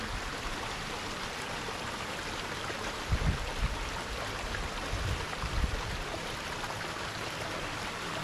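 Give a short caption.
Rocky brook rushing and splashing in a steady, even hiss of water.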